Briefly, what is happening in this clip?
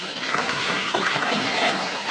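Tap water pouring into a plastic basin of soapy laundry, with clothes being sloshed and wrung by hand in the water.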